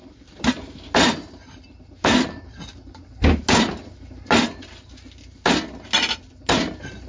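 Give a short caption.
Knife chopping on a cutting board during food preparation.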